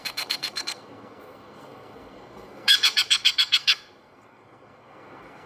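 Two-month-old ringneck parrot chicks giving rapid, repeated squawking calls, the food-begging calls of hand-fed chicks: a quick burst of about a second at the start and a second, louder burst about two and a half seconds in.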